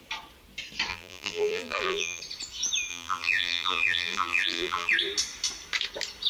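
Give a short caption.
Small birds chirping repeatedly in short, falling calls, faint, with soft clicks and rustles from dough pieces being handled on cloth.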